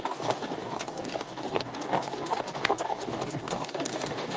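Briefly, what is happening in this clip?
Hoofbeats of a group of horses galloping together, a dense, continuous patter of many hooves.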